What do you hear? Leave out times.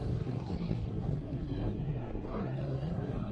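Small pit bike engines running steadily for the whole stretch, their pitch stepping up and down with the throttle, with people talking over them.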